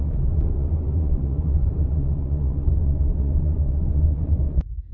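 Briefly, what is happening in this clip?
Car driving on a paved road, heard from inside the cabin: a steady low engine and road rumble with a constant hum.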